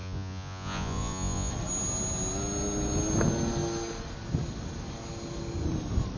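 Small electric motor and propeller of an 18-inch foamboard pizza-box-flyer RC plane in flight, with a steady high whine that starts about half a second in. A lower droning tone rises and falls in pitch in the middle as the plane flies past, over a low rumble.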